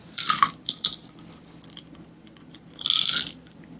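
A small white plastic bottle being handled and opened, with short crackly rattles about half a second in and again around three seconds in, and a few small clicks between.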